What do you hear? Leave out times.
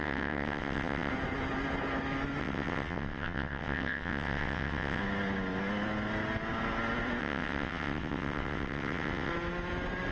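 A racing kart's engine heard from on board at race pace, its note rising steadily under acceleration and dropping sharply several times as the driver lifts and brakes for corners.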